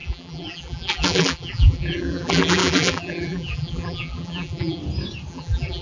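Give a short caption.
Birds chirping in a long run of short, high, falling chirps, with a few sharp knocks scattered through.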